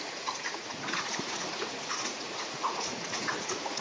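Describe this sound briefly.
Sea water lapping and sloshing against moored boat hulls and a wooden jetty, full of irregular small plops, clicks and knocks.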